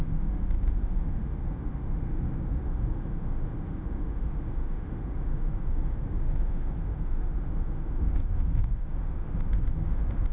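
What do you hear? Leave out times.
Inside a moving car: a steady low rumble of engine and road noise while driving.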